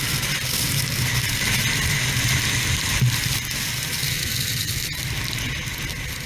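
1991 Yamaha Phazer II snowmobile's two-stroke engine running under load through deep powder, under a steady hiss of blowing snow and wind. A single sharp thump comes just under three seconds in.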